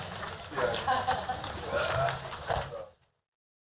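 Indistinct voices and small knocks and clicks of people in a meeting room just after adjournment. The sound cuts off abruptly about three seconds in.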